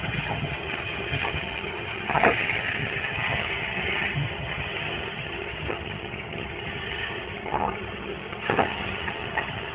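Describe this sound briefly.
Marinated chicken pieces sizzling gently in butter in a frying pan, with metal tongs clicking and scraping against the pan several times as the pieces are turned over.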